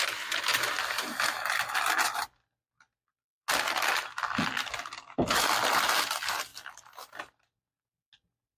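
Parchment paper crinkling and dry cornstarch chunks crunching and breaking as they are handled, in two long stretches, with a sharp knock about five and a half seconds in.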